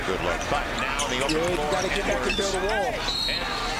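NBA game broadcast sound playing quietly under the reaction: arena crowd noise with a commentator talking, and court sounds of the ball and sneakers on the hardwood.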